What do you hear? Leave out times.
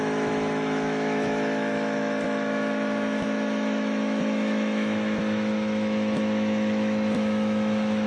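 CNC wood lathe (KCWL4015FP) turning a wood blank under automatic cutting.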